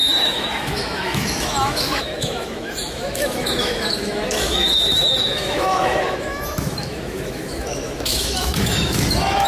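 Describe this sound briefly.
Volleyball match play in a sports hall: a ball struck and bouncing several times.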